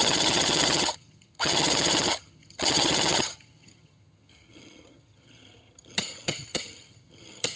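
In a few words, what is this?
airsoft gun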